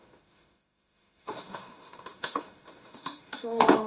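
Clicks and taps of a clear plastic loom and its hook being handled on a wooden table. A quiet first second and a half, then a quick run of sharp clicks, with a short voiced sound near the end.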